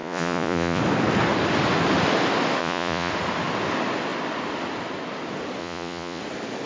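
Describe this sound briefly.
Ocean surf.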